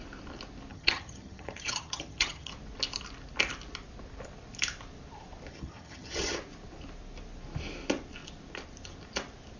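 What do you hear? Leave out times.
A person biting into and chewing a flaky cream croissant topped with whipped cream. There are scattered crisp crackles of pastry throughout.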